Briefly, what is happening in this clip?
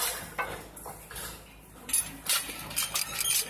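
Irregular metal clanks and clinks from rebar and crane rigging being handled, over a steady low machinery hum.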